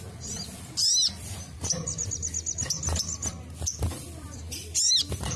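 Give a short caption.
Sunbird (sogon) calling: short, sharp high chirps that each sweep quickly down and up in pitch, repeated several times.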